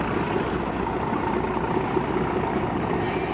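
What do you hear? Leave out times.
A pair of Class 37 diesel-electric locomotives, each with an English Electric 12-cylinder engine, working hard at full power as they pull a test train away.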